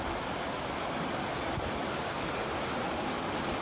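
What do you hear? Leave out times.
Steady rushing of floodwater, with wind buffeting the microphone in low rumbles.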